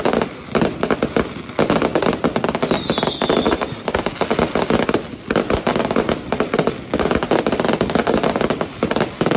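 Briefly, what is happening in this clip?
Fireworks display: a dense, continuous barrage of rapid bangs and pops from aerial shells and cakes going off one after another.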